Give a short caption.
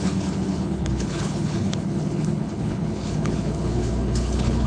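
LiAZ 5292 low-floor city bus driving, heard from inside the passenger cabin: a steady engine and drivetrain hum with low road rumble.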